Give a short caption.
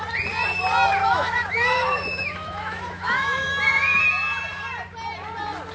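A group of young people shouting and cheering excitedly, many high voices overlapping.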